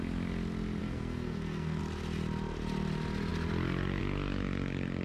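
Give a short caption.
Street traffic at a city intersection.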